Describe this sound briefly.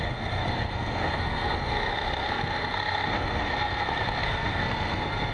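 ATV engine running steadily as the quad rides along a dirt trail, heard up close from a camera on its front rack, with no let-up.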